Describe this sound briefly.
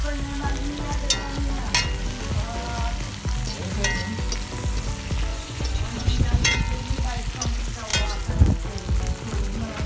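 Vegetables sizzling as they sauté in margarine in a metal pot, with a fork stirring them and now and then clicking against the pot.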